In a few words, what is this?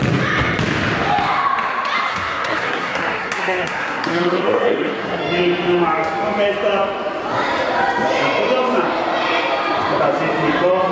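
football kick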